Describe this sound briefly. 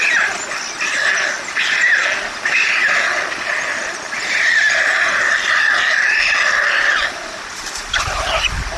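White stork chicks begging for food at the nest: repeated rasping calls.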